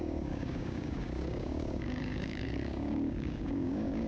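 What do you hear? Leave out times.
Kawasaki KX450F single-cylinder four-stroke motocross bike running under changing throttle on a dirt track, heard from on the bike.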